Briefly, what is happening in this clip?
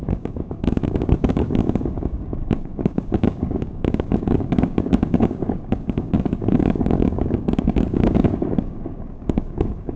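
Daytime salute fireworks.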